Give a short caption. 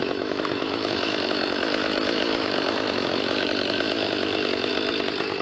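Echo CS310 two-stroke chainsaw running without cutting.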